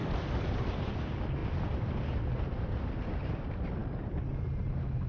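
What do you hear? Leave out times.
Heavy wind buffeting on a helmet-mounted camera microphone at road speed on a Royal Enfield Shotgun 650, with the bike's 648 cc parallel-twin engine running underneath.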